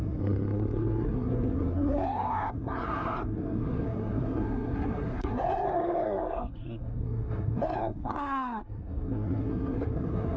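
Modified Royal Enfield Interceptor 650 parallel-twin engine under hard acceleration, its revs climbing in repeated rises through the gears, with wind rushing past. Over the engine the rider lets out several long, drawn-out yells.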